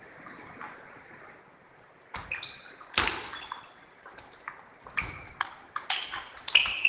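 Large-ball table tennis rally: the ball clicks back and forth off paddles and table in a quick series of hits that starts a little over one and a half seconds in, some hits with a short ringing ping.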